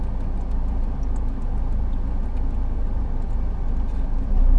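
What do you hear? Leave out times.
Car engine idling, a steady low rumble heard inside the cabin, with faint gulps as water is swallowed from a plastic bottle.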